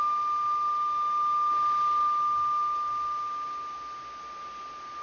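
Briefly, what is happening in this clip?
A single high, pure pipe-organ note on a flute-like stop, quiet.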